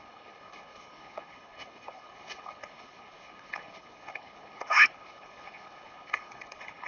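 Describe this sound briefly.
Steller's jays pecking at a pile of peanuts on a log: scattered light taps and clicks.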